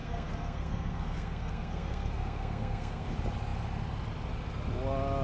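Steady low rumble of vehicles in a truck show lot. Near the end a horn sounds one steady note for about a second.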